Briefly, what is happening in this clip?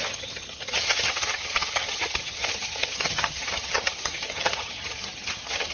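Small fish frying in hot mustard oil: a steady sizzle full of crackling pops.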